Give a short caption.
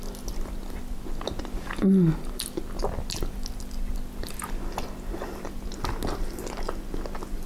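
Close-miked chewing and biting of soft chilli cheese fries, with wet mouth clicks and smacks throughout.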